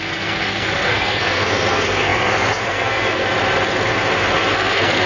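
Backhoe loader's diesel engine running steadily while its backhoe arm holds the bucket.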